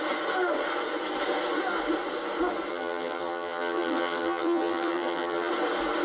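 Heavy water splashing and churning in a film soundtrack, with people yelling over it.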